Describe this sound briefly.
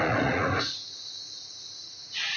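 Borewell drilling rig running: its turbocharged diesel engine drones steadily under a loud, constant hiss of air.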